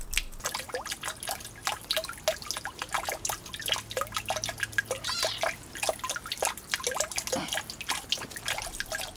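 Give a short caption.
Water trickling from a bamboo spout and dripping and splashing into a small pond, a rapid patter of drips.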